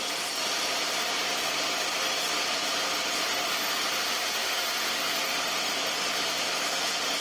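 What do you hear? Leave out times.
Table saw starting up.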